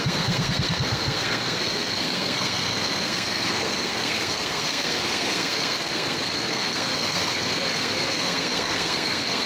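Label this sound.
engine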